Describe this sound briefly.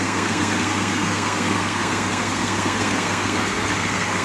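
Steady whirring hiss with an even low hum, the sound of an electric fan running.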